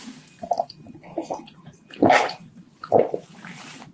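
Close-up gulps of a drink swallowed from a glass, two loud ones about two and three seconds in, after a few faint mouth sounds.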